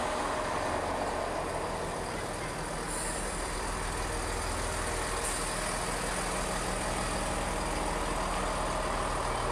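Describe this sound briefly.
Great Western Railway diesel multiple-unit trains. First a unit running along the line.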